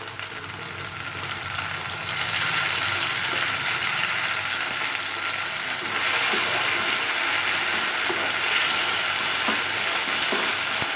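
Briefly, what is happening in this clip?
Chopped tomatoes and onions sizzling in hot oil in a kadai, with a perforated metal skimmer clinking and scraping against the pan as they are stirred.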